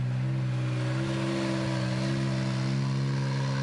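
Can-Am Maverick X3's turbocharged three-cylinder engine idling steadily, its pitch lifting slightly about a second in and then settling.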